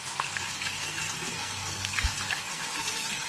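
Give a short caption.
Tap water running steadily into a bathroom sink as a kitten is bathed, with light splashing.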